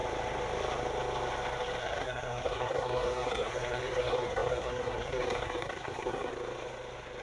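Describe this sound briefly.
Air ambulance helicopter lifting off and flying away.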